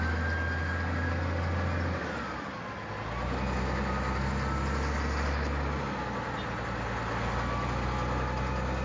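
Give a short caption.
Caterpillar 966C wheel loader's diesel engine running under way, heard from inside the cab, loud and steady.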